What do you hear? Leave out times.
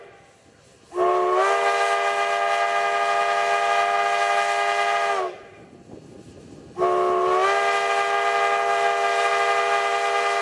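Chime steam whistle of a Durango & Silverton K-36 narrow-gauge steam locomotive, No. 486, sounding three loud blasts.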